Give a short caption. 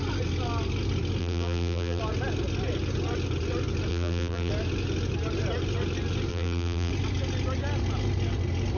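Chevrolet Camaro ZL1's supercharged V8 idling at the exhaust with a steady low burble.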